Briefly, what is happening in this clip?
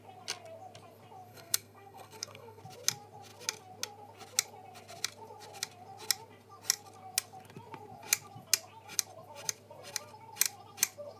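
Kitchen knife cutting eggplant on a thin plastic cutting board.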